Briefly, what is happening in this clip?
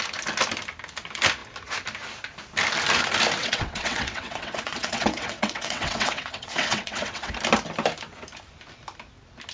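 Clear plastic bag crinkling and rustling as it is handled and pulled about, with scattered clicks and knocks.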